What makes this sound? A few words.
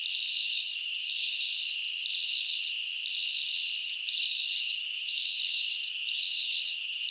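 cricket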